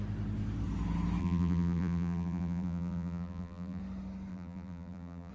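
A motor vehicle's engine running with a steady low hum. Its pitch shifts about half a second in, and it is loudest around one and a half seconds in before slowly fading.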